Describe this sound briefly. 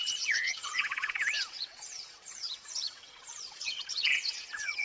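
Many kinds of songbirds singing at once, a dense mix of overlapping whistles, chirps and chattering trills.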